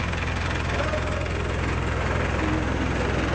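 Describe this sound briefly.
Clark forklift's engine running steadily while it moves a ladder truck chained to its forks.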